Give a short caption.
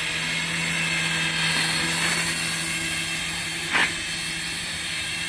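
HX708 coaxial RC toy helicopter's small electric rotor motors running steadily in flight, a low hum under a thin high whine.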